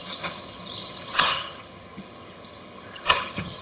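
Two sharp hand slaps about two seconds apart, swatting at biting insects.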